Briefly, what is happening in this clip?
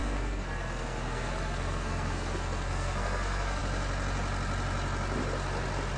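An engine running steadily under load as it hauls a narrowboat on its trolley up a slipway out of the water.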